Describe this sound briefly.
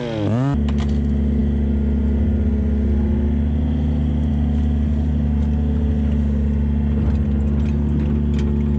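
Two-stroke chainsaw revving up and down again and again while it cuts through branches.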